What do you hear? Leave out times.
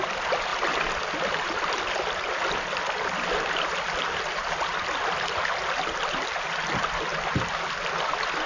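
A creek running steadily: an even rushing hiss of flowing water, with a few soft low thumps.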